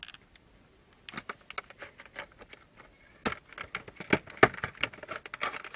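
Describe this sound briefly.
Clear plastic blister pack crinkling and crackling as it is handled and pried open by hand.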